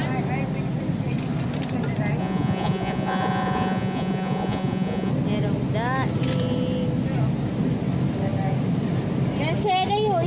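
Supermarket ambience: a steady low hum from the refrigerated display cases, with other shoppers' voices in the background.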